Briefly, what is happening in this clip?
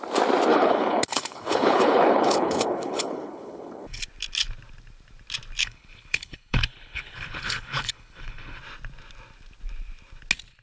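Shotguns firing, a string of irregularly spaced blasts.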